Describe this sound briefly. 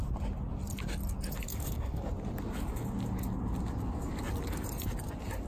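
A border collie being walked on a leash on pavement: scattered light clicks and jingles over a steady low rumble.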